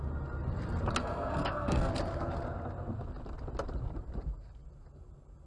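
Car crash heard from inside the car on a dashcam: steady road noise, then several sharp bangs and crunches about a second and two seconds in, and another near four seconds. After that the noise fades away.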